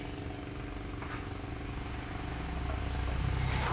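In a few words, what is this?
engine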